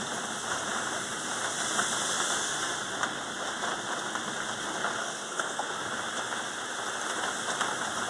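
Heavy rain falling on a wet road, a steady hiss.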